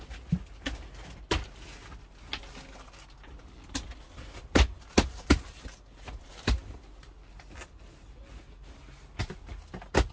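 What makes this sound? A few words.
knocks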